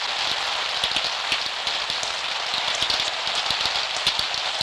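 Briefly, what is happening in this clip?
Steady rain on the film's soundtrack.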